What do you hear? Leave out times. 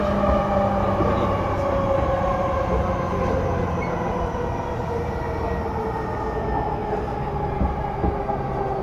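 E233-0 series electric train running, its Mitsubishi IGBT-VVVF inverter and traction motors whining steadily over wheel and track rumble.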